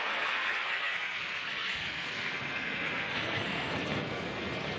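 Rough sea surf breaking and washing up a shingle beach: a loud, steady rushing hiss of water over pebbles.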